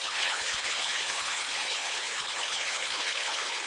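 Hailstones falling hard onto paving and lawn: a loud, dense, steady clatter, with scattered low thuds of heavier strikes.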